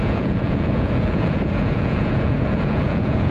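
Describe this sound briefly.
Steady road noise inside a moving car's cabin: engine and tyre drone at cruising speed with a low hum underneath.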